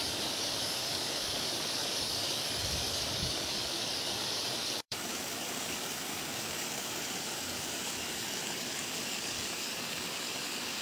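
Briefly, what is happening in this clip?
Small rocky mountain stream rushing and splashing over stones, a steady hiss of running water.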